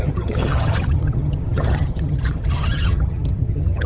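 Steady low wind rumble on the microphone, with several brief splashes as a hooked flounder thrashes at the surface of shallow water.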